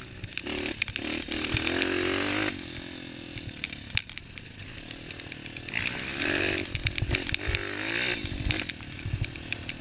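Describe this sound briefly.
Honda CRF230 dirt bike's single-cylinder four-stroke engine revving up and falling back over and over as it rides a rough dirt trail, with frequent knocks and rattles from the bike jolting over bumps and stones.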